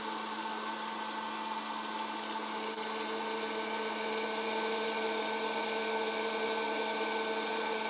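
Hot-air popcorn popper's fan motor running with a steady hum and whir as it blows hot air over the kernels, with one sharp click about two and a half seconds in as a first kernel pops.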